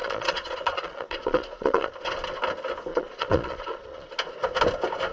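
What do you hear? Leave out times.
Underwater sound picked up by a GoPro in its housing on a submerged wire crawfish trap: a steady muffled hum with frequent sharp clicks and knocks.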